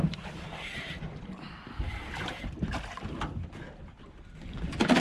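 Water sloshing against the hull of a small boat, with wind on the microphone and scattered irregular knocks of gear on the deck, and a louder rush of noise near the end.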